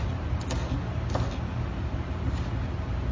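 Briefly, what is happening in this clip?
Chef's knife chopping chives on a thick round wooden chopping block.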